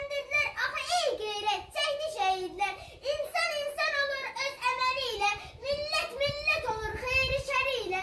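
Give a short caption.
A young girl reciting a poem aloud in a high voice, with no real pauses and a pitch that rises and falls.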